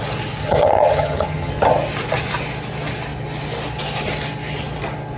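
Several sharp knocks and clinks as things are handled on a kitchen countertop, the loudest about a second in, then a faint steady hum.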